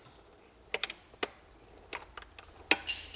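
Light, irregular metallic clicks and clacks of a Kawasaki GPZ900 gearbox's shift drum being turned by hand, its shift forks sliding the gears along the shafts, with a quick cluster of clacks near the end.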